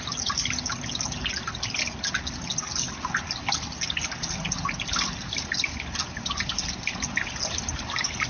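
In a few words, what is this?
water drip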